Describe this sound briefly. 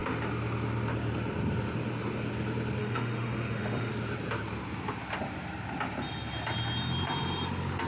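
JCB backhoe loader's diesel engine running steadily as the machine drives over a rough dirt track, with scattered knocks and rattles.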